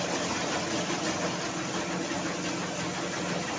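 Mini rice mill running steadily while milling paddy: a constant hum with an even noisy rush over it.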